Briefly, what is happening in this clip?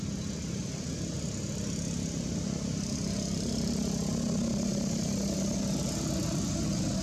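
Steady, loud, low drone of a running motor-vehicle engine, swelling a little in loudness at times.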